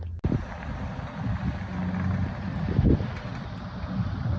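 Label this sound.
wind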